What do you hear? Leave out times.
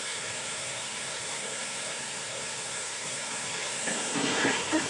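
Beef pieces sizzling in hot oil in an aluminium pot while a wooden spoon stirs and scrapes them, with irregular knocks against the pot.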